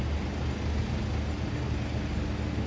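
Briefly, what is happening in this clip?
Road traffic: a steady low rumble of cars running in the street, with no distinct single event.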